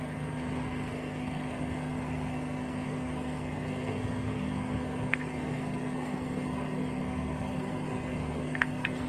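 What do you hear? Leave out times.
Steady mechanical hum of a running motor with a low, even drone, unchanging throughout.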